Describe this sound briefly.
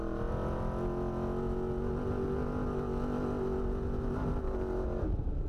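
Desert race car's engine at full throttle, heard from inside the cockpit. Its pitch climbs and drops back again and again as it shifts through the gears and lifts, over a constant low rumble from the car running on the dirt track.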